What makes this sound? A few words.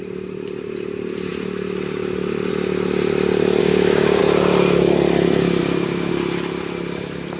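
motorcycle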